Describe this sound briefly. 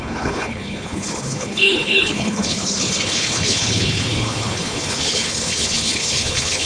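Hot oil sizzling steadily in a large deep-frying wok as potato slices are cut into it, over a low steady hum.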